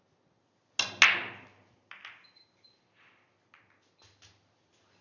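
A Chinese eight-ball break shot. About a second in, the cue tip strikes the cue ball with a sharp crack, and a quarter second later the cue ball smashes loudly into the racked balls. The balls then clatter apart, with scattered, fading clicks as they hit each other and the cushions.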